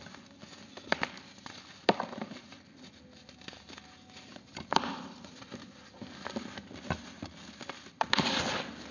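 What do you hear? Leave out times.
Dry pure-cement discs being crushed and crumbled in bare hands: gritty crackling and crunching as chunks break and powder sifts through the fingers.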